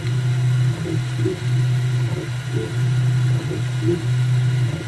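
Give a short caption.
Prusa Mini 3D printer's stepper motors running as the print head traces the first-layer skirt.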